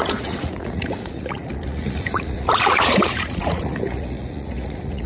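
Sea water sloshing and splashing against a hand-held bass being revived at the boat's side, with a brief burst of splashing about three seconds in as the fish kicks. A steady low rush of water and wind runs underneath.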